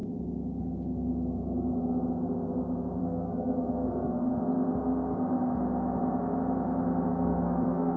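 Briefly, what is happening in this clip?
A 36-inch Metatron gong played with Olli Hess moveline felt mallets in the 60 mm size: a sustained, shimmering wash with a deep steady hum underneath.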